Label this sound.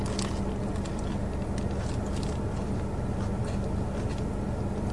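eating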